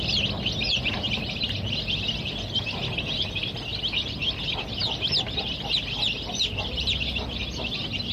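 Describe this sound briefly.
A brood of baby chicks peeping nonstop: a dense chorus of short, high peeps, each falling in pitch, overlapping one another.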